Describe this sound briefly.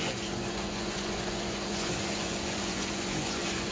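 A motor running steadily with a constant hum.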